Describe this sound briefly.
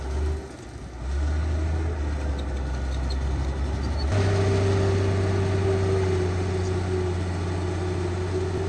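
Heavy diesel engine of a Komatsu bulldozer running continuously, a deep steady drone with a higher steady tone over it; the engine note shifts abruptly a few times.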